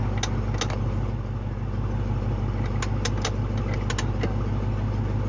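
Supercharged 6.2-litre Hemi V8 of a Dodge Charger SRT Hellcat idling steadily with a deep, even hum, and several short sharp clicks over it.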